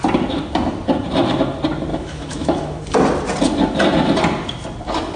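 Clutch master cylinder being worked into place over its mounting bolts on the firewall: a string of irregular knocks, clicks and rubbing as the parts are handled, with the sharpest knock about three seconds in.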